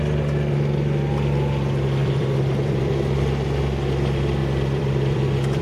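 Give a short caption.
Vehicle engine running steadily under load, climbing a steep dirt vineyard track.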